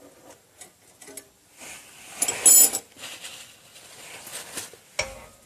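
Rear brake caliper being handled and fitted onto its bracket over the pads: small metal clicks and rattles, a brief loud scrape about two and a half seconds in, and a sharp, ringing metal clink near the end.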